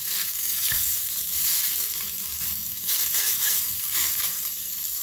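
Gold perch fillet sizzling in a little olive oil in a non-stick frying pan, the sizzle flaring louder several times as the fillet is lifted and turned with a fork. A light click about half a second in.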